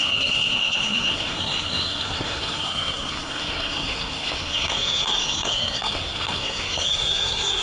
United States Minor Outlying Islands - Laysan albatross soundscape ...
Sand Island ... Midway Atoll ... open lavalier mics ... sometimes everything just kicked off ... this is one of those moments ... some birds may have been returning with food or an influx of youngsters ..? bird calls ... laysan albatross ... white tern ... bonin petrel ... black noddy ... canaries ... background noise ... traffic ... voices ...
16 March 2012, 18:35